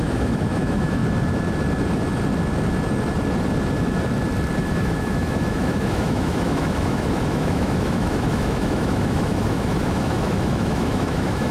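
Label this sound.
engine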